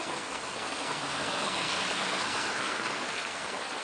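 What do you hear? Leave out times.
Heavy rain pouring steadily onto a road, puddles and a parked scooter.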